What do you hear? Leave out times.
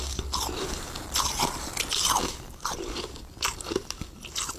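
Crumbly frozen ice being bitten and chewed: a dense, irregular run of crisp crunches and crackles as chunks are bitten off and crushed between the teeth.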